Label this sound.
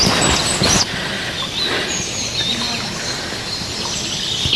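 footsteps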